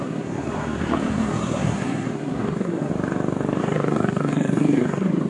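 An engine running with a rapid, even firing pulse, growing louder through the last few seconds.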